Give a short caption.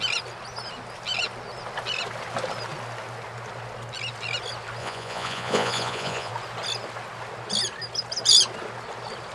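Birds calling in short, repeated calls over a steady background hiss and a low hum.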